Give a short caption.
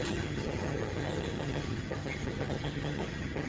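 Freight cars of a Union Pacific manifest train rolling past, a loud, steady rumble of steel wheels with dense clacking over the rail joints.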